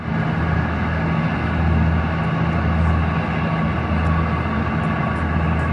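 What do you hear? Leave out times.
Steady low engine rumble with a hum, under outdoor background noise. It starts after a moment of silence.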